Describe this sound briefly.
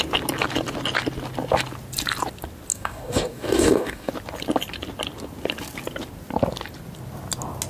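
Close-miked eating sounds: wet chewing and biting of soft eggs, cheese and noodles in spicy soup, with small clicks of chopsticks and a metal spoon in the bowl.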